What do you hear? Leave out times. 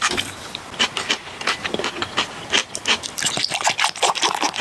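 Beer poured from a large plastic bottle into a glass mug.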